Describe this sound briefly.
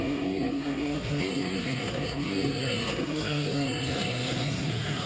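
Ginetta G50 race car's 3.5-litre Ford V6 engine heard from inside the car under hard racing: the revs climb and drop back sharply at each upshift several times.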